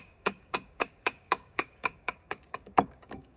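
A wooden baton striking the spine of a Knives by Nuge Bruin scandi knife in CPM 3V steel, driving the blade down through a short, very hard stick to split it. Steady, sharp knocks about three or four a second with a faint metallic ring; the loudest comes about three-quarters through, followed by lighter, quicker taps.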